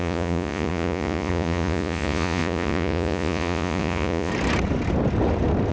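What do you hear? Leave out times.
Small vintage tractor engines running steadily under load as they pull mounted ploughs through stubble.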